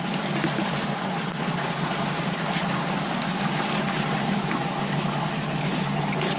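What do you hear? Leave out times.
Steady hiss of rainwater running and trickling into a roadside drain, with a few faint clicks.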